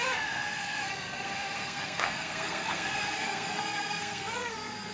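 Quadcopter drone motors and propellers whining steadily, a stack of held tones whose pitch rises and falls back twice as the throttle changes.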